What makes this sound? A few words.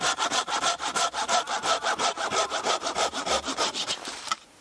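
hand saw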